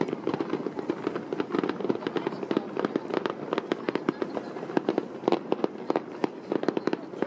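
Fireworks going off in quick succession: a dense, unbroken run of sharp pops and crackles, several a second.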